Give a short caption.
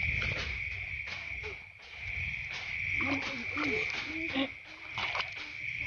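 Night chorus of crickets in a rice field: one steady high-pitched trill that never stops, under rustling and footsteps of people walking through wet grass.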